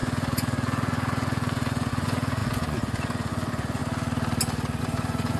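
Small motorcycle engine running steadily under way, with an even, fast firing pulse and a few sharp clicks.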